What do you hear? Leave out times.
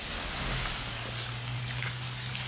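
Outdoor ambience on a wet gravel path: footsteps with light rain and scattered faint ticks.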